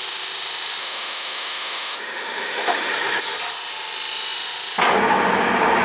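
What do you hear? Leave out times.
Wooden workpiece pressed against a 16-inch velcro sanding disc spinning on a wood lathe: a loud steady grinding hiss.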